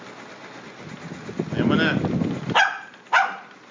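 Lhasa Apso, a small dog, giving two short, sharp barks about half a second apart near the end.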